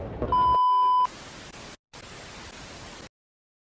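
Edited-in transition sound: a loud, steady bleep tone just under a second long, then static hiss with a brief break, which cuts off suddenly into silence. Mall background chatter is heard at the start, before the bleep.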